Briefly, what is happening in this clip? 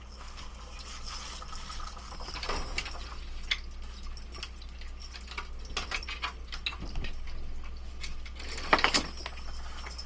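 A tabby cat climbing about a wooden shelf unit: scattered light clicks, taps and scrabbles of claws and paws on the wood, over a steady low hum.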